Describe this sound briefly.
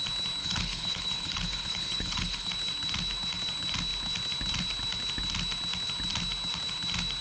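Cordless drill cranking a 12 cc inline four-cylinder model engine (a Holt 75 replica) with the ignition still off. The drill motor gives a steady high whine over rapid mechanical clicking and low pulses as the engine turns over against its compression.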